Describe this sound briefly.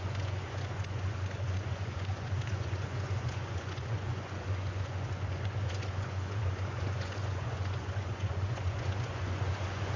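Steady outdoor rushing noise with a low rumble underneath and scattered faint crackles.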